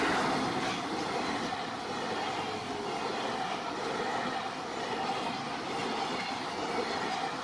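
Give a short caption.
JR Freight EF210 electric locomotive hauling a long container freight train past at speed.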